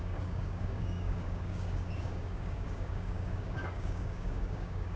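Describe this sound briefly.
Railroad passenger coach in motion, heard from its open end vestibule.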